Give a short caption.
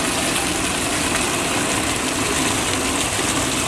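Mirano PS-150BIT automatic water pump, a 400 W electric motor, running steadily with a low hum while water gushes hard from two open taps. The flow is strong and the pressure holds constant.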